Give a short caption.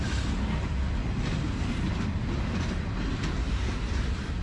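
Freight cars of a long manifest train rolling slowly past at trackside: a steady low rumble of steel wheels on rail, with scattered clicks and clacks as the wheels go by.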